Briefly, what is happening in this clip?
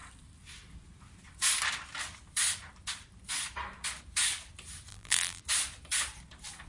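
Plastic window tint film crinkling and crackling as it is handled and pressed against car door glass, in irregular rustles.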